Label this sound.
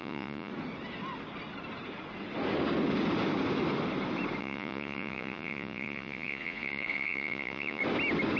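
wind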